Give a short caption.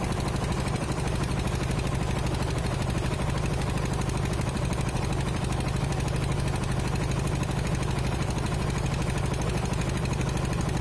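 Wooden fishing boat's engine running steadily under way with a rapid even beat, over water rushing along the hull.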